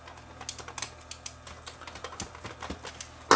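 Small plastic clicks and taps as a camcorder's viewfinder housing is handled and fitted back together, with a louder clatter of knocks near the end.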